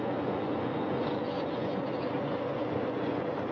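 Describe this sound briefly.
Heavy machinery running steadily and loudly, with a few brief high metallic squeals over the noise.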